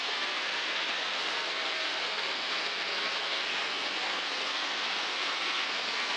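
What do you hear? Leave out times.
Steady in-flight drone of a light kitplane's engine and propeller at cruise, mixed with wind noise, heard from inside the cockpit. It holds even throughout with a faint low hum under the rush of noise.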